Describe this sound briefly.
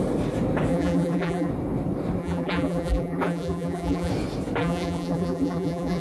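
Chalk writing on a blackboard: a string of sharp taps and short scratchy strokes as letters are chalked, over a steady low room hum.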